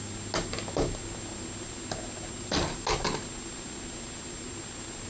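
Short clicks and taps of a metal Steelbook Blu-ray case being handled and opened: two light clicks about half a second in, then a sharper pair around two and a half seconds in.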